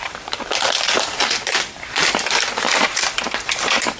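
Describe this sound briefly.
Plastic candy bag crinkling in several bursts as it is handled and pulled open.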